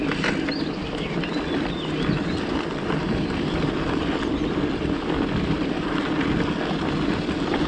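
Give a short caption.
Mountain bike riding on a rough, stony dirt track: a steady rumble of tyres and rattling bike mixed with wind on the camera microphone, with a few sharp knocks from the bike over stones.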